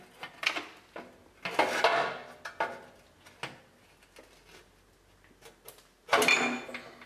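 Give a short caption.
Metal transmission pan and pry bar knocking and scraping against the transmission case and shift-cable bracket as the pan is worked up into place.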